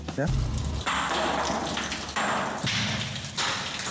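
Rock tumbling down a deep ore pass in a gold mine: four sudden crashes starting about a second in, each dying away in a rushing rumble as it strikes the shaft.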